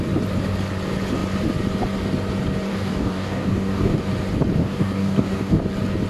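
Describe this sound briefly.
Motorboat engine running at a steady speed, with wind buffeting the microphone and water rushing past the hull.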